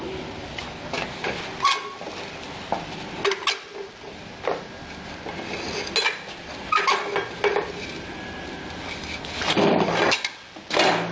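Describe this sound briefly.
Irregular metal clinks and knocks from the steel mould frame and parts of a manual chalk-making machine being handled, with a few quick clusters of clatter.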